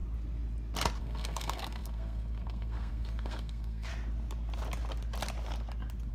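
Rustling, crinkling and soft clicks as hands peel apart slices of deli ham and lay them in a glass baking dish, in scattered bursts from about half a second in, over a steady low hum.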